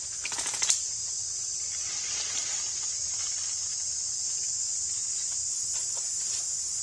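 Steady high-pitched drone of insects in the forest, with a brief crackle of dry leaves rustling about half a second in.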